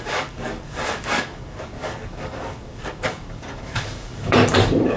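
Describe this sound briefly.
Sheets of heavy black Stonehenge paper sliding and rubbing over the wooden bed of a board shear while they are cut into folios. About four bouts of knocks and clatter come as the sheets are butted against the gauge, the blade is worked and the cut pieces are handled.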